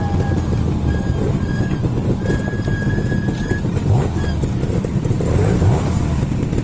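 Trials motorcycle engine running with short rising revs as the throttle is blipped, blip after blip.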